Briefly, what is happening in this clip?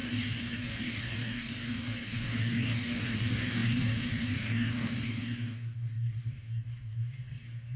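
Car driving along a narrow tarmac road, heard from outside on the bonnet: a steady low engine and road drone under a loud hiss.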